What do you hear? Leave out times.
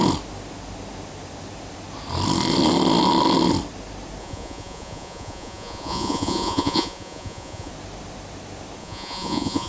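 A sleeper snoring steadily.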